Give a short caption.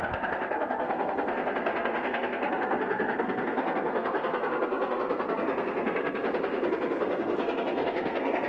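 LMS Princess Royal class four-cylinder 4-6-2 steam locomotive 46203 Princess Margaret Rose working hard with a train, heard as a steady, even rush of exhaust and running noise.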